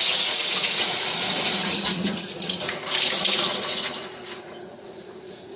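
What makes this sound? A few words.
water tap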